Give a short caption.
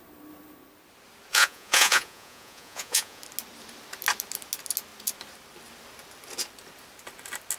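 Small metal skateboard hardware clinking and clicking as wheels are fitted onto the trucks' axles: bearings, washers and axle nuts.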